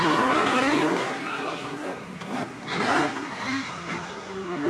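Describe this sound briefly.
BMW E46 drift cars sliding: engines revving up and down hard over and over, with tyres screeching in long slides.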